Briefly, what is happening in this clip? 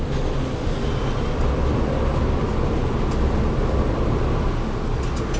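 2007 VW GTI's turbocharged 2.0-litre four-cylinder engine heard from inside the cabin while lapping a track, its pitch rising and falling as it accelerates and lifts for corners, over steady wind and road noise.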